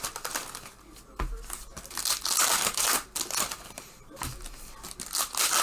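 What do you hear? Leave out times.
2019 Panini Prizm Basketball retail card packs being torn open one after another.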